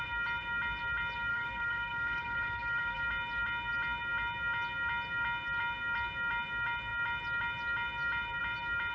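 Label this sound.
crossing bell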